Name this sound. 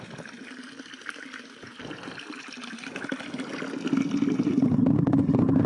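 pond water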